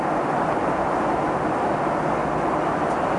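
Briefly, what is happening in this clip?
Steady cabin noise inside a Boeing 767-300ER airliner in flight: the even rush of jet engines and airflow, unchanging throughout.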